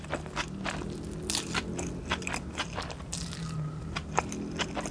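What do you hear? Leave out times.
Close-miked chewing of Maggi goreng (fried instant noodles): steady chewing with many small, sharp crunches.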